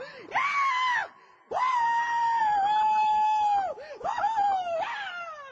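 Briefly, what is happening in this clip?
A person screaming in a series of long, high-pitched cries that dip and swoop at their ends.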